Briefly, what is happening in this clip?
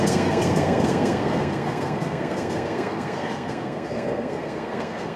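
A freight train of enclosed car-carrier wagons rolling past, a steady rumble of wheels with clicks over the rail joints. It fades gradually as the tail of the train goes by.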